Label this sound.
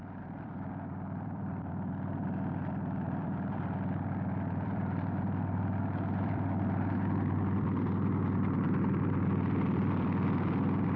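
helicopter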